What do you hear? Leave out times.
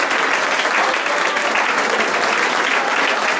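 Crowd applauding, many hands clapping without a break.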